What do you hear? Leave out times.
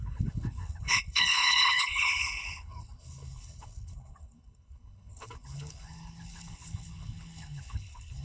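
Mille Fleur mix roosters crowing.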